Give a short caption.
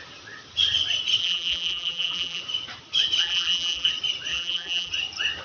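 Outdoor animal calls.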